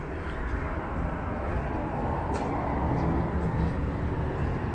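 Outdoor ambience with a steady low rumble; a vehicle's engine hum comes in about halfway through and grows louder toward the end as the vehicle approaches.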